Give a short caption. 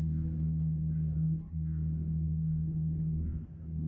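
Steady low drone of a passenger ferry's engine under way, with wind buffeting the microphone on the open deck, the low rumble surging and dipping.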